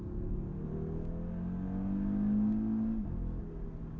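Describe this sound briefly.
Car engine heard from inside the cabin while driven at speed, its revs climbing and falling with gear changes and lifts, over steady tyre and road noise.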